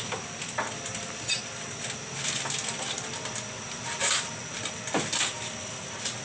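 Wok of pork knuckles in a little water starting to cook: a faint steady hiss with a few scattered pops and clicks, the loudest about four and five seconds in.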